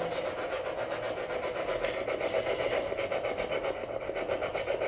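Handheld spirit box (ghost box) sweeping through radio stations: a steady static hiss chopped into rapid, even pulses, about six a second, played back as investigators listen for spirit replies.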